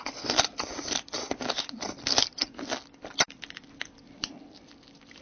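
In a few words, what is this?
eating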